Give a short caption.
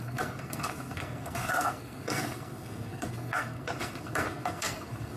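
Steel ladle scraping and clicking against a metal kadhai as thick chhole masala is stirred.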